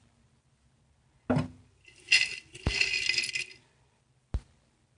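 A glass jar knocked and clinked while fingers dig through the nuts and raisins inside it, with single sharp knocks about one and a half seconds in, in the middle of the rummaging, and again about four and a half seconds in.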